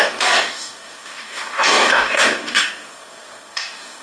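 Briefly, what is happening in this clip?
Metal hand tools clinking and rattling against each other as they are rummaged through, in four short bursts.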